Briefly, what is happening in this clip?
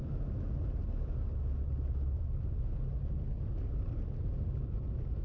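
Motorcycle riding at road speed: a steady low engine rumble mixed with wind noise on the microphone.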